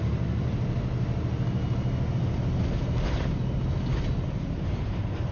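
Semi truck's diesel engine and tyres droning steadily inside the cab while cruising on the highway.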